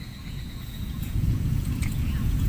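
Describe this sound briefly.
Birds calling.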